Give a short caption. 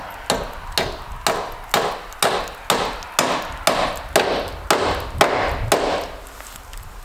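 Hand hammer blows fastening a trim piece at the foot of a metal-sided wall.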